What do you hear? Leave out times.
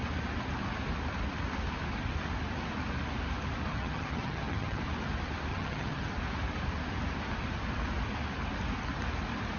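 Steady, even rain falling on a garden's leaves, soil and standing puddles.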